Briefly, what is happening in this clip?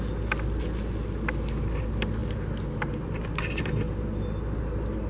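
Steady insect buzzing, like flies or bees.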